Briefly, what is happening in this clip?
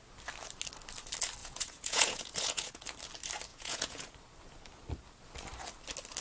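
Foil wrappers of Panini Prizm baseball card packs crinkling and tearing as they are ripped open, in irregular bursts with short lulls between.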